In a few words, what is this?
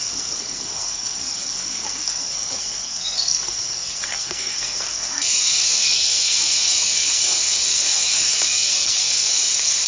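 machete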